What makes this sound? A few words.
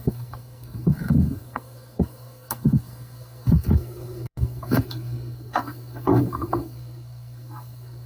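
knocks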